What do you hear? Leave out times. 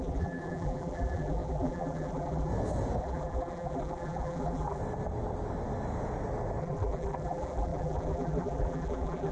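Steady rumble of a car driving, road and engine noise picked up by a dash-mounted camera, with a faint high tone pulsing evenly and a couple of faint ticks.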